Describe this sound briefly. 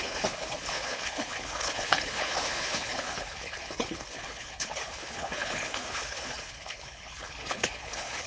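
Water lapping and trickling, with scattered light clicks and knocks.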